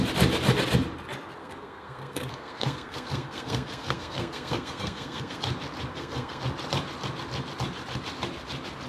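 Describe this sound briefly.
An onion being grated on a metal box grater: rapid, rhythmic rasping strokes in long runs.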